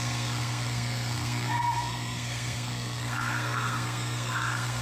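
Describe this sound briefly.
Electric pet clipper running with a steady hum as it shaves a matted cat's coat down to the skin. A few short higher-pitched sounds stand out over the hum.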